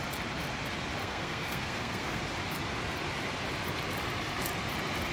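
Steady rushing of a waterfall, with faint crunching footsteps on a gravel path.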